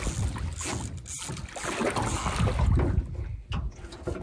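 Lake water splashing and sloshing around a landing net held at the side of an aluminium boat while a trout is netted, with a few knocks on the hull and wind on the microphone.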